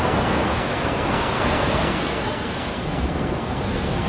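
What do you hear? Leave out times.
Shallow undersea volcanic eruption breaking the sea surface: a continuous churning, rushing water noise with a deep rumble as magma meets seawater and blasts up spray and steam.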